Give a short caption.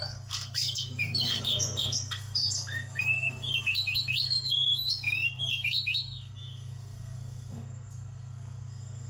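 Oriental magpie-robin singing.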